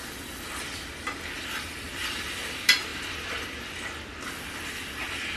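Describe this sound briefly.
Ground meat sizzling steadily as it browns in a pan, with a utensil now and then knocking and scraping against the pan as the meat is chopped up.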